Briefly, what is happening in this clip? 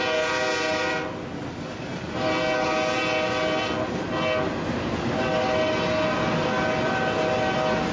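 Freight cars of a CSX mixed freight rolling past with steady wheel-on-rail noise and clickety-clack.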